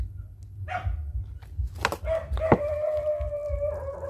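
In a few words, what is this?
rooster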